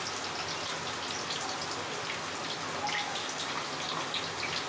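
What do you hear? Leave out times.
Brinjal slices sizzling and crackling as they fry in hot oil in an aluminium wok.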